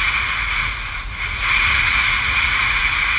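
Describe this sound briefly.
Skis sliding over snow: a continuous hiss that swells and eases with the turns, over low wind rumble on the microphone.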